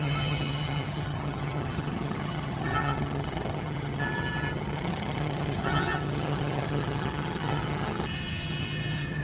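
Busy street traffic: engines of buses and motorcycles running steadily, with vehicle horns honking several times and one longer horn blast near the end.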